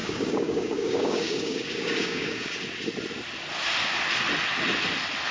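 Jet engines of a Garuda Indonesia Airbus A330 at touchdown and during the landing roll. A steady low rush at first, then a louder, hissier rush from about four seconds in.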